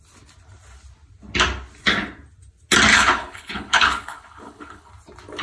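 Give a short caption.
Hands setting mesh-backed pebble tile sheets into wet thinset mortar.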